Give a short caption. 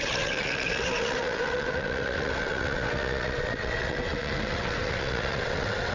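Electric go-kart running at race speed, heard from an onboard camera: the electric motor's whine rising and falling with speed over a heavy rumble of road and wind noise.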